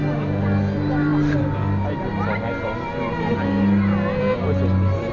世界貿易中心展覽大樓(世貿一館), Taipei city - In Art Fair